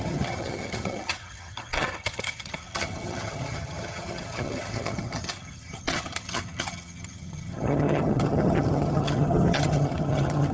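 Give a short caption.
Skateboard being ridden and flipped on asphalt: several sharp pops and board-on-pavement slaps from tricks, over the rumble of wheels rolling.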